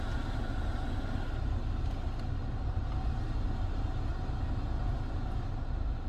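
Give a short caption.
Climate-control blower fan of a Hyundai Santa Fe heard from inside the cabin.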